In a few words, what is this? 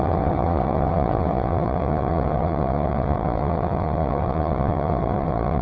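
outboard motor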